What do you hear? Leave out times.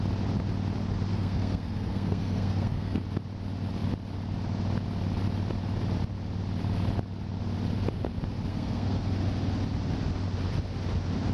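Yamaha XV1600 Wildstar's V-twin engine running steadily at highway cruising speed, under heavy wind noise on the microphone.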